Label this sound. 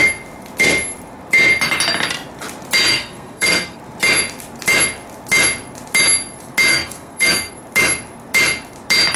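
hammer on anvil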